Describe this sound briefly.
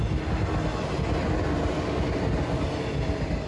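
A yellow JR West electric train passing close by on the Sanyo Main Line, its wheels knocking on the rails.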